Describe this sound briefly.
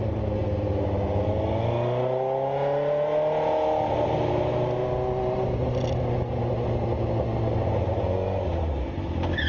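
Suzuki sport motorcycle engine accelerating up through the gears. Its pitch climbs, drops at each upshift and holds steady between shifts.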